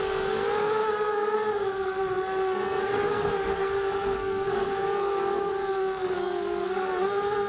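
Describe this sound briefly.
QAV250 racing quadcopter's brushless motors and propellers whining, a steady high drone whose pitch dips and rises as the throttle changes. Wind rumble on the onboard microphone runs underneath.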